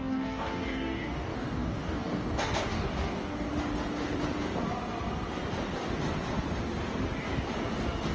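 Subway train running in the station, rumbling with wheels clattering over the rails. There is a sharp burst of noise about two and a half seconds in.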